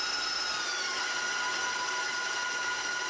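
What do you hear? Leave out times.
Three KitchenAid stand mixers running together while creaming butter, a steady high motor whine.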